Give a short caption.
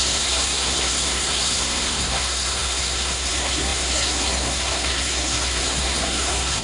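Compressed-air hissing from an automatic mattress-protector sewing machine.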